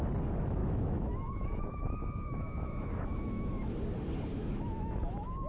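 Wind rushing over the microphone and the rumble of the Voltron Nevera's Mack Rides coaster train at speed, with a rider's long held scream from about a second in and shorter rising yells near the end.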